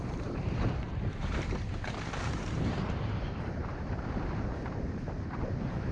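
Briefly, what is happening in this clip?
Wind buffeting the microphone, with the rushing, grainy noise of skiing downhill over snow.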